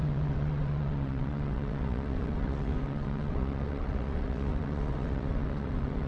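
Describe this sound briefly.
Steady hum and rumble of idling diesel trucks at a truck-stop fuel island.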